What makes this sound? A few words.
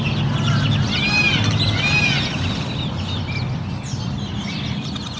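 birds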